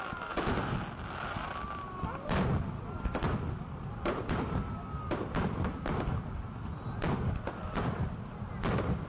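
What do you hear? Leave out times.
Aerial firework shells bursting overhead.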